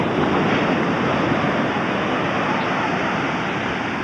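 Ocean surf breaking and washing up the shore, a steady rush of water.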